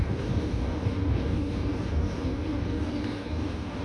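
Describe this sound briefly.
Sternwheel riverboat under way, a steady low rumble from its engine and turning paddlewheel with a few faint steady tones.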